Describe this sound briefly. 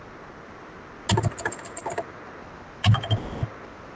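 A few sharp clicks and knocks over a faint steady hiss.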